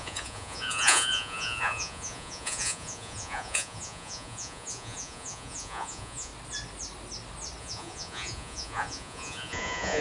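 A small bird chirping rapidly, short high chirps that fall in pitch at about four or five a second, with a few louder chirps and clicks mixed in.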